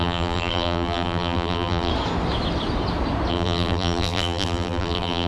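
Many small birds chirping over a steady low rumble of city traffic, with a couple of sharp clicks a little under four and a half seconds in.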